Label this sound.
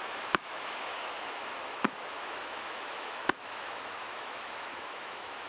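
knocks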